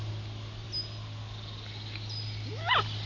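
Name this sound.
puppy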